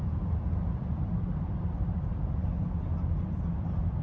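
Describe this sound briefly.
Steady low rumble of road and tyre noise from a car cruising at constant speed, heard from inside the cabin.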